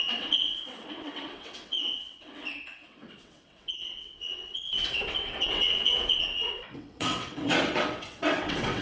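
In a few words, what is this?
engine hoist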